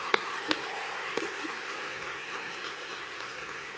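Audience applauding, with a few sharper single claps near the start, slowly dying away.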